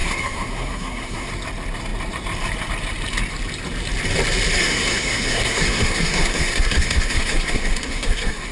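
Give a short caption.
Wire crawfish traps pulled from shallow marsh water and handled over a skiff's side, with splashing and clattering knocks in bunches, over the steady hum of an idling outboard motor.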